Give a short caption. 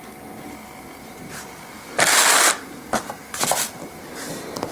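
Rustling of packaging being handled.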